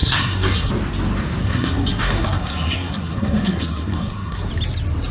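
Ducklings peeping in many short, high calls while paddling and splashing in a shallow basin of water.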